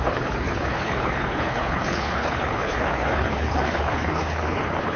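Steady outdoor background noise: a low rumble under an even hiss, of the kind that distant traffic makes. A brief faint high chirp comes about two seconds in.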